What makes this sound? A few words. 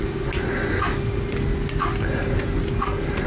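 ticking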